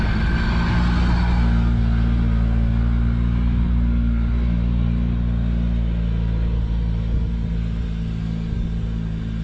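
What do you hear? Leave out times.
Two-stroke Harley-Davidson engine of an early-1980s Par Car golf cart running under way. Its pitch rises as the cart speeds up, holds.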